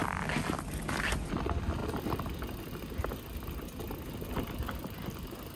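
Footsteps crunching on snow-covered paving for about the first second and a half. Then, after a cut, a steady low rumble of bicycle tyres rolling on a gravel road, with scattered small ticks of gravel.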